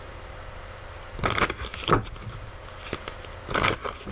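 Playing cards being handled: a few short rustles and taps of card stock about one and a half to two seconds in and again near the end, over a steady faint hiss.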